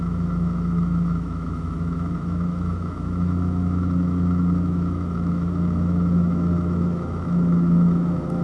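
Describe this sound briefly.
A motor running steadily with a low drone that swells and fades slowly.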